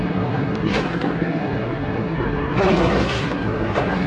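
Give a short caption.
Steady rush of moving water, with occasional small knocks and clicks and three louder rustling swells from handling close to the microphone.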